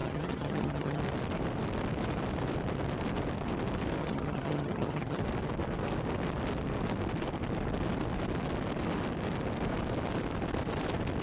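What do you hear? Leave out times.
Steady wind buffeting a microphone held outside the side of a moving coach at road speed, with the bus's road and engine noise underneath.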